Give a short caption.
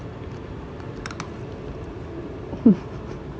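A cat crunching a dry treat: a few small clicks.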